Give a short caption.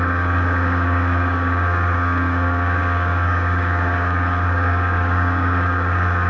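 Model airplane's motor and propeller running steadily in flight, heard from the camera on board the plane.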